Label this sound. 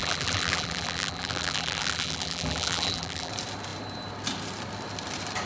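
paper wrapper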